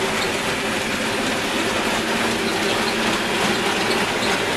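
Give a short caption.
A 00 gauge model train running along the layout's track.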